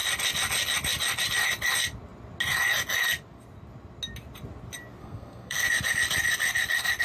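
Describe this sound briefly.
A grey abrader scraped quickly back and forth along the knapped edge of a cherry quartz slab, a gritty rasping rub that dulls the sharp edge and knocks down the small ridges left by flaking.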